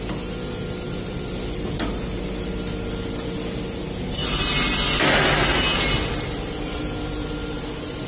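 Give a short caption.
Pneumatic clamp of a plastic board butt welding machine.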